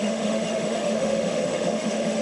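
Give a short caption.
Small benchtop metal lathe running: a steady motor-and-gear hum with a fine rattle as the chuck spins.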